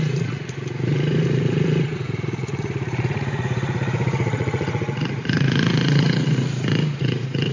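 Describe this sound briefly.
Yamaha TT-R50 mini dirt bike's small single-cylinder four-stroke engine running as the bike is ridden around at low speed.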